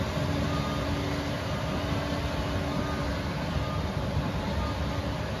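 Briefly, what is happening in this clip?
Liebherr 746 crawler dozer's diesel engine running under load, growing louder as the machine comes closer.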